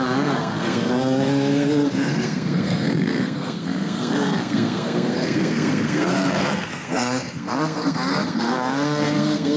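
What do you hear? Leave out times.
Dirt bike engines revving hard during an endurocross race, the pitch climbing again and again as the bikes accelerate and dropping back between runs, over a steady hiss of engine and track noise.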